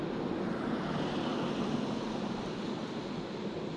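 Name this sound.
vehicle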